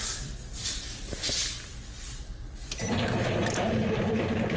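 Can seaming machine sealing an easy-open end onto a PET beverage can: a few short hissing noises, then about three seconds in the machine's motor starts with a steady hum and some clicks as the seaming head works the lid on.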